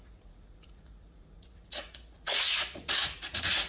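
Masking tape being pulled off its roll in a few quick, crackling rips starting about halfway in, the longest and loudest at about two seconds in.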